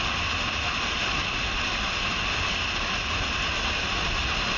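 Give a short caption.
Wind rushing past a helmet-mounted camera on a Yamaha MT-09 at road speed, with the bike's inline three-cylinder engine running underneath.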